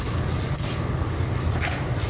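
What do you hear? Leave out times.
Blue glitter slime made from Elmer's glue being kneaded and stretched by hand, giving faint, irregular sticky clicks and crackles.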